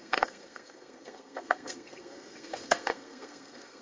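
Light clicks and knocks of an alternator's metal housing and parts being handled on a workbench, in three short clusters, the sharpest about three seconds in.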